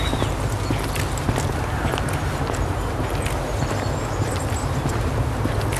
Bute Park, Cardiff - Walking Through Bute Park, Cardiff
Walking through Bute Park, Cardiff, 4.45pm, Saturday 26th March 2011. On my way back to the hotel I was staying at from RWCMD.
The Police helicopter is patrolling the area as the Wales versus England football European Championship qualifying match draws to a close at the nearby Millennium Stadium. (England won 2-0)...I have a squeaky bag over my shoulder!